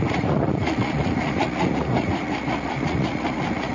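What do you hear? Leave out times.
Caterpillar backhoe loader's diesel engine running steadily under load, driving a hydraulic crusher bucket. Stone rattles and cracks continuously in the bucket's jaws as it is crushed into gravel.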